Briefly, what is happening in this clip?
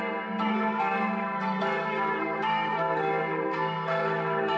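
Church bells cast in 1951 by the Otto foundry of Hemelingen, swung by an electric ringing machine and heard up close inside the belfry.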